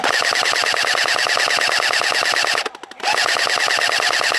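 A&K M249 SAW airsoft electric gun firing on full auto: a long burst of about two and a half seconds, a short pause, then a second burst of about a second and a half, each a rapid, even string of sharp clacks.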